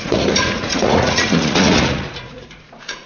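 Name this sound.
metal clatter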